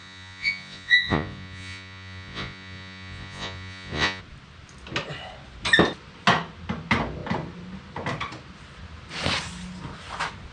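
Metal snow plow mounting parts being handled and fitted to an ATV: scattered clinks and knocks, a few ringing briefly, with a short scrape late on.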